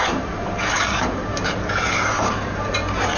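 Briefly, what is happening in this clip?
Steel spoon stirring and scraping through thick curry gravy in a stainless steel pan.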